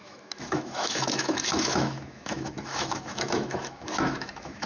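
Irregular clicks, taps and rattles of a car stereo's sheet-metal chassis and plastic parts being handled and unscrewed during a teardown, with one sharp knock about four seconds in.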